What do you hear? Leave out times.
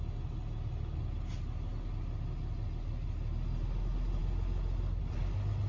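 Heavy vehicle's engine heard from the driver's seat.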